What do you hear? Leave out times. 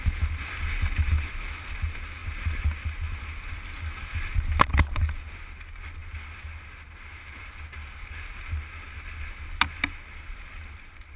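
Mountain bike descending a rough dirt trail: wind buffeting the bike-mounted camera's microphone, with tyres on dirt and the bike rattling over the ground, and a few sharp knocks as it hits bumps.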